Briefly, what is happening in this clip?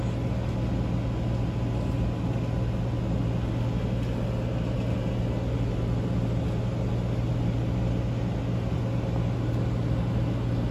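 Steady low mechanical hum with a faint constant whine above it, unchanging throughout.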